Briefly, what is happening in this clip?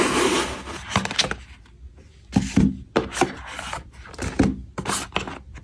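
Makeup packaging handled close to the microphone: cardboard boxes and a compact case are rubbed, scraped and tapped, with sharp clicks. There are several stretches of scratchy rustling.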